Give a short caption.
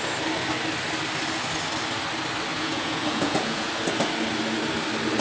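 Steady hum of a fan.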